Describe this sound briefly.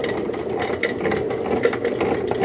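Electric drain-cleaning machine motor running, spinning a steel snake cable down a clogged kitchen sink drain, with a fast clicking rattle of the cable.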